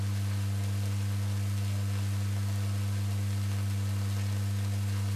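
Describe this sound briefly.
Vacuum tube Tesla coil, powered from a microwave oven's high-voltage inverter supply, running with a purple streamer discharge from its top terminal.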